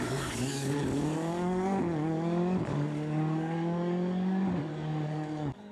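Ford Fiesta R5 rally car's turbocharged 1.6-litre four-cylinder engine revving hard at speed, its note climbing and dropping back a few times, then breaking off abruptly near the end.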